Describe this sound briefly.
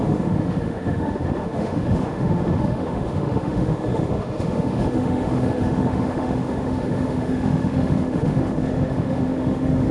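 Steady engine and road rumble of a moving vehicle, heard from inside its cabin, with a faint high whine throughout.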